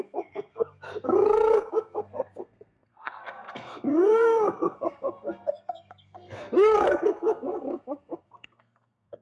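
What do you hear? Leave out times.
A person laughing loudly.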